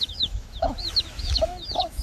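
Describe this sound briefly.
Chickens clucking among many quick, high-pitched peeps.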